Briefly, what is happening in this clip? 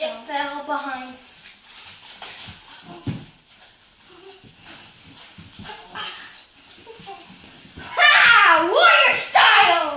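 Two children play-wrestling.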